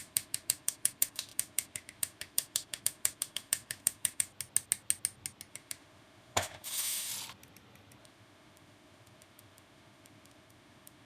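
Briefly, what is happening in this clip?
Rapid sharp plastic clicks from building a plastic model kit.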